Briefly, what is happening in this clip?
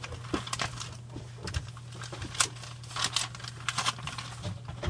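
Paper catalogue pages rustling and crackling as they are handled and turned, in short scattered bursts, over a steady low hum.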